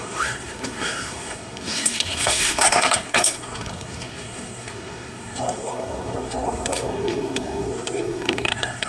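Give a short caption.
Hand assembly of a mountain bike: sharp clicks and knocks as the dropper seatpost and brake parts are fitted.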